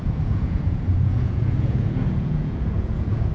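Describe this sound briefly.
Low, steady rumble of street traffic outdoors.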